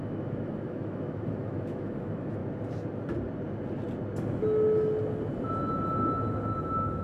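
Cabin running noise of a JR Kyushu 303 series electric train on the Fukuoka subway: steady rail rumble. Past the halfway point the Hitachi VVVF inverter adds a short lower tone, then a steady high whine, as the train brakes into a station.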